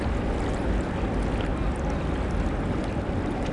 Innsbruck, Waltherpark am Inn Österreich - Frühling am Inn
waltherpark, vogelweide, fm vogel, bird lab mapping waltherpark realities experiment III, soundscapes, wiese, parkfeelin, tyrol, austria, walther, park, vogel, weide, flussgeräusch, fluss, innufer, wellen, autos, motorrad anpruggen, st.